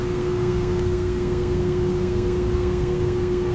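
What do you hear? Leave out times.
A faint, steady hum at one constant pitch.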